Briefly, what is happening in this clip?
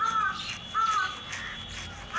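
Flock of crows cawing in repeated bouts of hoarse calls, several birds at once.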